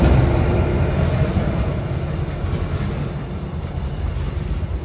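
Stadler GTW 646/946 diesel multiple unit moving away on the rails, its low engine and running rumble fading steadily as it slows for the station.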